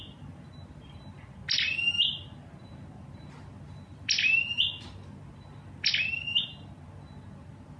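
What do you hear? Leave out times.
A tailorbird ('chim sâu đầu đỏ') calls repeatedly.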